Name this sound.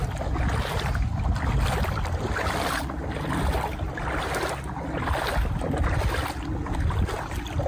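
wading footsteps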